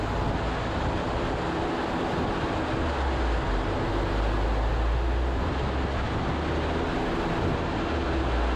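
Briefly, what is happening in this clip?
2022 Subaru WRX's turbocharged 2.4-litre flat-four running hard under load on a chassis dyno during a power pull.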